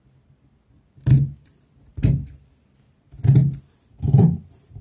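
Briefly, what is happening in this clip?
Scissors cutting through two layers of sequined fabric.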